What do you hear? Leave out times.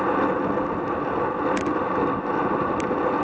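Steady rush of wind and road noise from a road bike moving at racing speed, around 23 to 28 mph, heard from a camera mounted on the bike.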